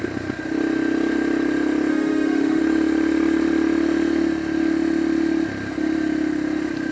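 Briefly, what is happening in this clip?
Yamaha dirt bike's engine running as it is ridden, held at a steady note most of the time.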